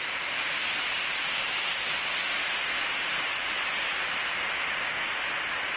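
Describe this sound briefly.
Heavy rain falling steadily: a loud, even hiss of downpour.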